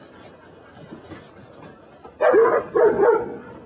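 Belgian Malinois barking: several short barks in quick succession starting about halfway through, the last one a little apart from the rest.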